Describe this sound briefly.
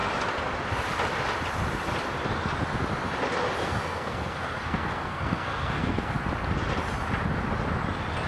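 Diesel engine of a Link-Belt LS-518 crawler crane working a demolition clamshell bucket, heard over steady highway traffic noise and wind buffeting the microphone.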